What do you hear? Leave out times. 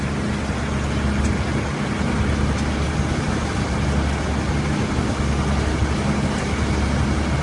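Self-propelled combine harvester's diesel engine and threshing machinery running steadily under load while cutting rice, a constant low drone.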